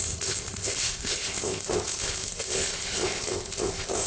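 Whole spices (coriander, fenugreek, cumin and black mustard seeds with dried red chillies) crackling and popping as they dry-roast in a nonstick pan, with many small sharp pops. A wooden spatula stirs through them continuously. The crackling is the sign that the spices are roasted and giving off their aroma.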